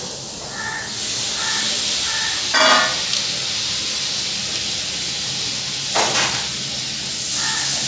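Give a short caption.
Steady hiss, with a few sharp clicks and knocks now and then.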